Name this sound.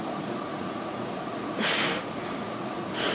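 dog and cat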